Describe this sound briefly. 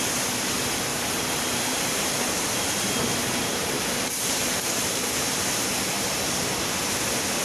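Automatic kettle-popcorn processing line running: a steady, even rushing noise from the machinery.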